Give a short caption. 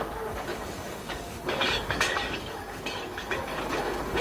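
Truck-mounted borewell drilling rig running as it bores.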